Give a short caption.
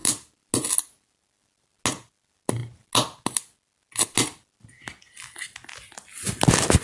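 Electric arcing crackling and snapping where an alligator clip touches a pencil-lead carbon rod carrying 30 volts. It comes as irregular runs of sharp cracks with silent gaps between them.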